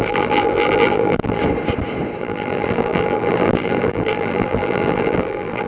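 Steady rush of wind and movement noise on a helmet-mounted camera as a horse gallops across grass, with a few sharp knocks scattered through.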